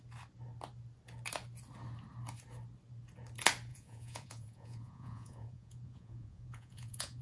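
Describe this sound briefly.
Small fine-tipped craft scissors snipping around chipboard in many short, irregular cuts, faint and close, over a steady low hum.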